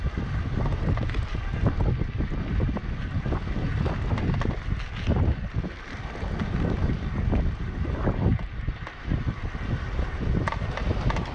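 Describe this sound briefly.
Wind buffeting the microphone of a riding cyclist on a moving folding e-bike, a loud, rough, constantly fluctuating rumble.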